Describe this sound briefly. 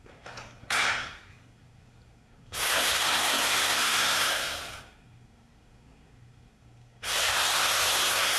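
XINGDI cordless 3/8-inch electric ratchet running free with the trigger squeezed.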